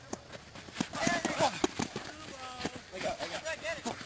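Men's voices shouting and calling out during a game, over irregular sharp knocks and thuds.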